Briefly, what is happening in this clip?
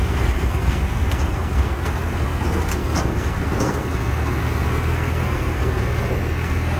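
Heavy diesel lorry engines running steadily at a low, even drone while the fruit bins are raised to tip their loads.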